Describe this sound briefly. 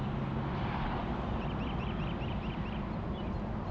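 Low steady rumble of a CSX diesel locomotive approaching in the distance, under evening insects chirping in short repeated bursts.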